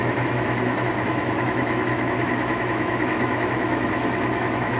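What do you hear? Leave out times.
Steady low mechanical hum of a machine running in a small room.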